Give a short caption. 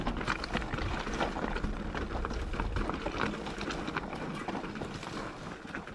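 Mountain bike riding down a rocky trail: wind buffeting the camera microphone with a low rumble, over a constant clatter of tyres on loose stones and the bike rattling over rocks.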